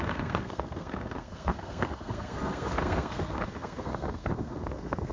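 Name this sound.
wind noise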